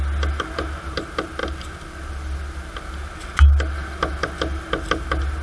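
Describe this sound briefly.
Great tits at a sunflower-seed feeder: scattered light clicks and taps of beaks and feet on the seeds and the feeder tray.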